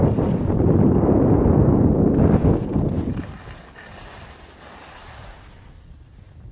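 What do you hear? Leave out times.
Wind rushing over the camera's microphone on a ski slope, the noise swelling and fading in bouts.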